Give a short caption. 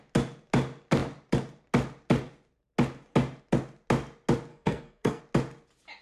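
Wooden rolling pin pounding a shortbread cookie inside a plastic zip bag on a tabletop, crushing it into crumbs.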